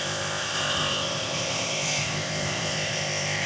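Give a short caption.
Electric hair clippers running with a steady buzz as they trim hair.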